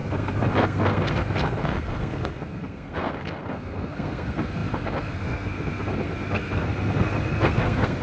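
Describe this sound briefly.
Yamaha 150cc motorcycle engine running steadily at road speed, heard from the bike with wind noise on the microphone.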